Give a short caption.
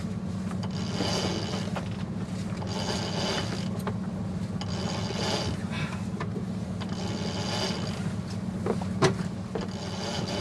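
Yacht sheet winch being cranked to haul out the genoa.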